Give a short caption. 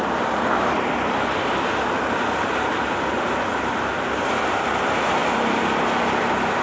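Paddy thresher running while paddy is threshed, throwing the straw out far: a loud, even mechanical din without a break.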